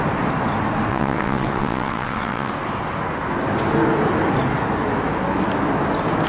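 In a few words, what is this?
road traffic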